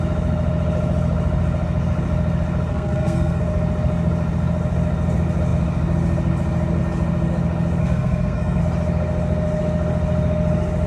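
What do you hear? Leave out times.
A boat's engine running steadily at an even speed, heard from on board as a constant, unchanging hum.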